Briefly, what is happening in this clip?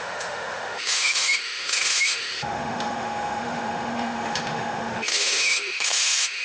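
Welder laying short tack welds on steel tubing.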